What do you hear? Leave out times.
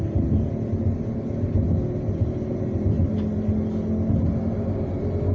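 Edinburgh tram running, heard from inside: a steady low rumble, with the electric traction motor's whine rising in pitch as the tram picks up speed.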